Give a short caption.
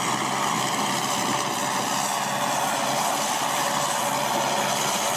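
Kubota M6240SUH tractor's four-cylinder turbo diesel running through a new aftermarket exhaust pipe, its engine note slowly falling and rising again.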